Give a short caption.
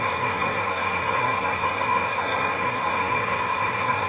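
Steady electrical hum with a faint high whine, unchanging throughout; no other sound.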